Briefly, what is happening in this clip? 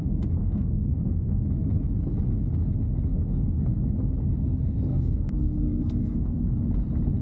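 Car driving on a gravel road, heard from inside the cabin: a steady rumble of tyres on loose gravel with the engine running, and a few sharp ticks along the way.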